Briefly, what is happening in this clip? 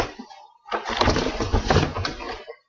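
Paper envelope and card being handled, rustling and crinkling in four short bursts with sharp clicks.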